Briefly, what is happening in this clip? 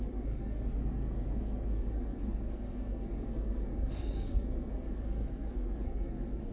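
Vehicle running along the road with a steady low rumble of engine and wind on the microphone.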